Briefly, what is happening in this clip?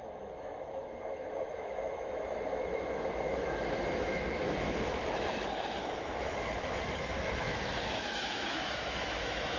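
Trains running through a station on an electrified main line: the noise of wheels on the rails swells as a train comes through.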